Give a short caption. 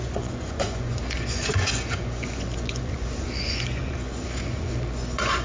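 Handling knocks at a metal wax pan as a mounted print board and a wide wax brush are picked up.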